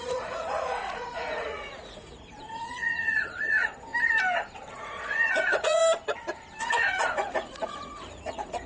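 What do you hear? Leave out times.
Many roosters and young cockerels crowing one after another and overlapping, some close and some farther off.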